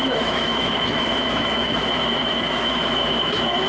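Steady background hiss and hum with a thin, high steady whine, broken by a few faint knocks.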